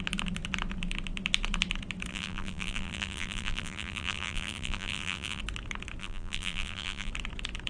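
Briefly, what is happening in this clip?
Continuous typing on an Ai03 Vega mechanical keyboard with a POM plate, lubed Dogikon linear switches and GMK keycaps.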